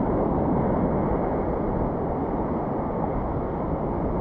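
Steady rushing noise of surf, with waves washing around a wading angler and wind rumbling on the microphone.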